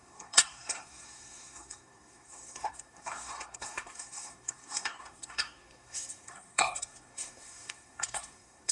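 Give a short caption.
Steel socket and wrench working the hex of a pump's cartridge shaft seal loose: scattered metallic clicks and clinks, in clusters.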